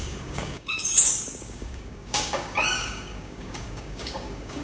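Baby monkey squeaking: a short, high, falling squeal about a second in, then a few more high squeaks about two and a half to three seconds in. A couple of light clicks are heard with them.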